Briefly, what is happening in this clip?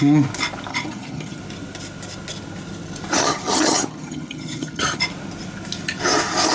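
Eating utensils clinking and scraping against a hot-pot pan and bowl in scattered clicks, with a few louder short bursts.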